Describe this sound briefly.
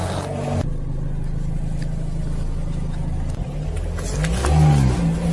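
Car engine running at low speed while a tyre rolls over and crushes biscuits, wafer bars and fruit, with short crunching crackles.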